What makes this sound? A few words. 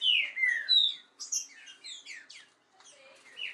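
songbird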